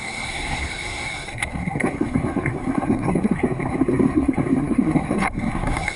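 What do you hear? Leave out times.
Scuba regulator exhaust.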